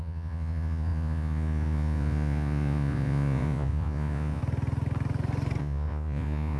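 Royal Enfield Bullet single-cylinder motorcycle engine running under way, its steady beat rising in pitch as it accelerates, dropping suddenly about three and a half seconds in, then falling off briefly near the end as the throttle is eased.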